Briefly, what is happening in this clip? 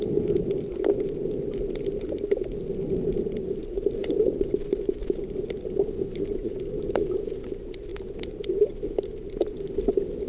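Muffled underwater sound picked up by a camera below the surface while snorkelling: a steady low water rumble with scattered clicks and crackles.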